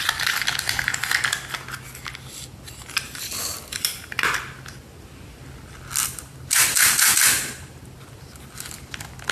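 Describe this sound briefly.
Small plastic toy cases handled and snapped open: a few sharp clicks, and several stretches of rattling and crinkling as their small plastic beads and decorations are shaken out.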